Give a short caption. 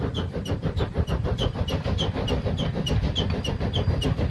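Narrow-gauge steam locomotive working a passenger train.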